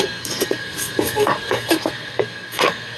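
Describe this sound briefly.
Cardboard packaging and small items being handled: irregular taps, clicks and rustles.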